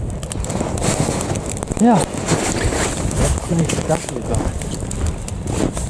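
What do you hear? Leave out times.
Wood campfire burning, crackling with frequent sharp pops and snaps.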